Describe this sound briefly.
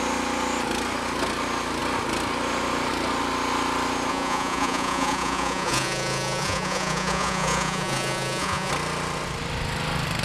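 The small engine of a tracked mini dumper running under work.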